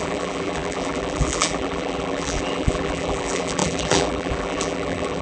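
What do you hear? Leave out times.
Small scissors snipping double-sided tape: a few faint, scattered clicks.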